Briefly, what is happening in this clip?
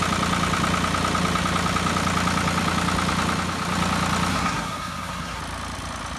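Farm tractor engine running steadily as the tractor is driven along a dirt lane.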